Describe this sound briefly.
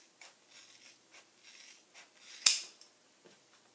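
Sewing scissors trimming a piece of interfacing in a run of small, faint snips.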